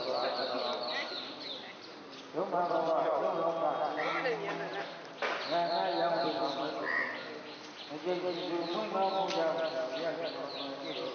Street/ ၂၈လမ်း, Mandalay, Myanmar (Birma) - ein daw yar pagoda mandalay
ein daw yar pagoda mandalay. birma.
27 February 2020, 09:49